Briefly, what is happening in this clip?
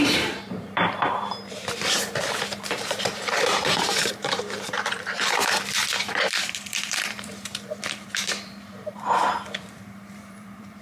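Kitchen handling sounds: a paper drink-powder sachet crinkling and tipped into a ceramic cup, with light clinks of crockery.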